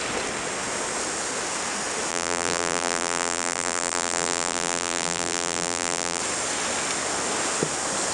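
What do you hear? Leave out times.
Steady rush of small waves washing onto a sandy beach.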